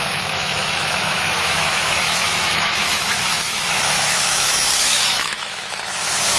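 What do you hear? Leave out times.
Engines of several pre-1910 antique board-track racing motorcycles running hard at racing speed, a continuous rapid-firing engine noise.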